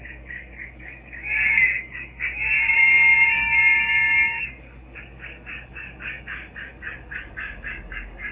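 Model steam locomotive's sound: a chime whistle blows twice, a short blast about one and a half seconds in and a longer one that ends about five seconds in, over steady exhaust chuffing at about three to four beats a second that goes on after the whistle stops.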